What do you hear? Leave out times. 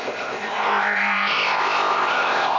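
Superkarts' two-stroke engines at high revs as they pass.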